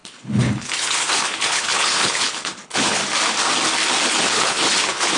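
Plastic packaging crinkling and rustling as it is handled, in two stretches with a short break about three seconds in.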